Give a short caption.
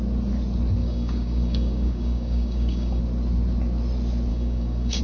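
Small clicks and rustles of wires and heat-shrink tubing being handled.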